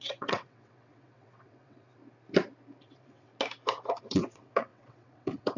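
Cardboard trading-card box and a stack of thick cards being handled: scattered short clicks and snaps, a pair near the start, one alone in the middle and a quick run of them in the second half.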